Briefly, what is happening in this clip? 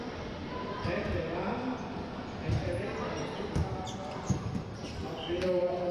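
Dodgeballs thudding and bouncing on a hard indoor court at irregular moments, over steady shouting and calling from players and spectators, echoing in a large sports hall.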